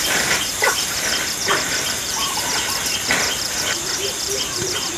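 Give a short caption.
Jungle ambience: insects trilling in a fast, even pulse throughout.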